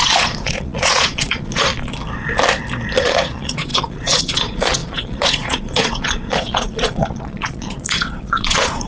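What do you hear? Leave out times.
Close-miked biting and chewing of a Korean corn dog with a crunchy fried crust.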